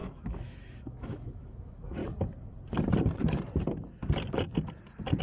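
A landed walleye thrashing in a plastic kayak makes a rapid, irregular run of knocks and slaps against the hull. The knocks come thickest in the second half.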